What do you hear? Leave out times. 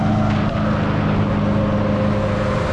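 Ford Falcon Pursuit 250's V8 engine under hard acceleration, its revs climbing and dropping several times through the gear changes.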